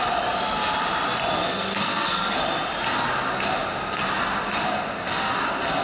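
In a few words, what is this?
horse hooves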